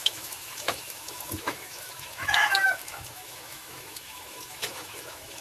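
Ube turon in spring roll wrappers frying in oil in a steel wok: a steady sizzle with a few sharp clicks of a metal spatula against the pan. About two and a half seconds in, a short high call ending in a downward glide sounds once, louder than the frying.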